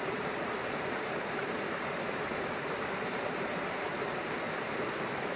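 Waterfall and stream water rushing in a steady, even wash of sound.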